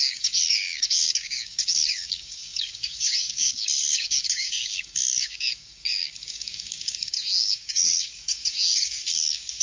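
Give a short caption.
Swiftlet lure call recording: a dense, continuous chatter of swiftlet chirps and twitters, high and thin with no low tones, broken only by a few brief lulls. This is the kind of call track played in swiftlet houses to draw edible-nest swiftlets in to roost and nest.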